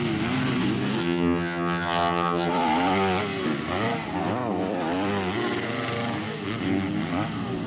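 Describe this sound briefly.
Motocross bikes, Yamahas among them, revving hard around a supercross practice track, their engine pitch climbing and dropping again and again as they accelerate, shift and back off, with more than one bike heard at once.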